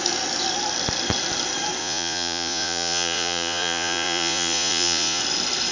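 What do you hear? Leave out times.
Bus running along the road.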